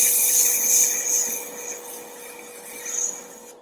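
Airbrush spraying paint: a steady hiss of air, loudest for the first second and a half, then softer as the trigger is eased. It cuts off abruptly shortly before the end.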